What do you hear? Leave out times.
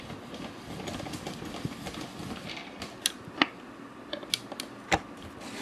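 Handling noise from a camera being moved and repositioned, picked up by its own built-in microphone: irregular light clicks and knocks, about a dozen, scattered over the whole stretch.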